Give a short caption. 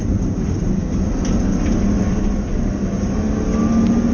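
BMW E30's naturally aspirated M30 straight-six under racing load, heard inside the stripped cabin. The engine note climbs hard.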